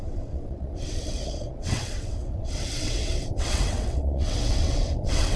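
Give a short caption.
A person breathing hard.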